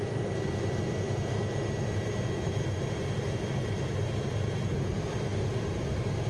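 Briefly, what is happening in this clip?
Single-engine floatplane's piston engine and propeller running steadily, heard from inside the cockpit.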